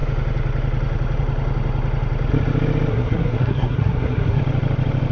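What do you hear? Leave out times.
Ducati Multistrada V4S's V4 engine running steadily at low parking-lot speed.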